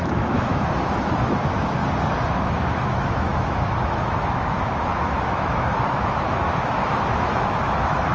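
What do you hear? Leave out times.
Steady road traffic, an even rush of tyre and engine noise that swells and eases slightly.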